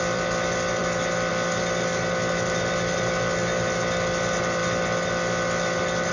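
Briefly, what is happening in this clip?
Steady electrical hum made of several constant tones over a faint hiss, from the high-voltage setup powering a homemade electrostatic ion engine as it runs.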